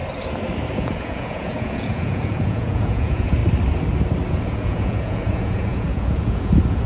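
City street traffic noise, a steady low rumble of passing cars, with wind buffeting the microphone and one brief louder thump near the end.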